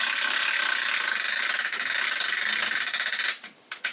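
Log-turning mechanism of a chainsaw mill rattling as the log is rolled: a dense, rapid clicking with a steady whine, lasting about three and a half seconds and cutting off, then a few separate clicks near the end.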